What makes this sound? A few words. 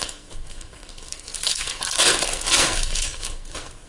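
foil wrapper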